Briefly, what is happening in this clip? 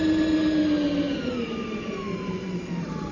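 Electric trolling motor whining steadily.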